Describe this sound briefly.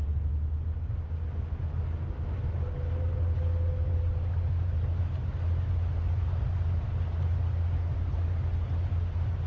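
Pontoon boat under way, its motor running with a steady low rumble.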